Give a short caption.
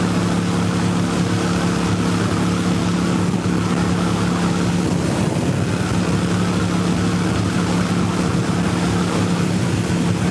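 Harley-Davidson Sportster 883's air-cooled V-twin running through Vance & Hines Short Shots exhaust on a Stage 1 tune, held at a steady highway cruising speed. The exhaust note stays even in pitch and loudness throughout.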